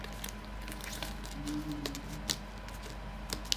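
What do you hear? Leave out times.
Origami paper being folded and creased by hand on a wooden tabletop: irregular, scattered crinkles and crackles of the paper as the folds are pressed.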